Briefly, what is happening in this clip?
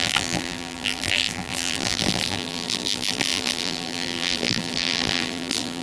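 A knife cutting the tape along the seams of a cardboard box, with irregular scratching and tearing and sharp knocks against the cardboard.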